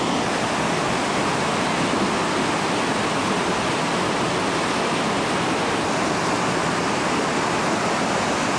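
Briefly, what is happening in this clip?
Steady, loud rush of whitewater pouring over a seven-foot river waterfall and churning through the rapid below it.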